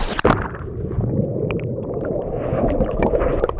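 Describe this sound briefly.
A person jumping feet first into a creek with the camera.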